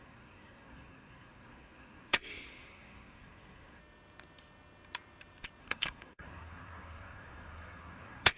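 Two shots from an Air Arms S410 pre-charged pneumatic air rifle, about six seconds apart. Each is a sharp crack with a short ringing tail. A few faint clicks fall between them.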